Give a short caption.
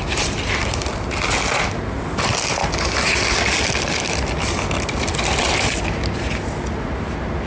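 Crumpled silvery plastic packaging wrap being handled and pulled open, crinkling and crackling with a few sharper crackles.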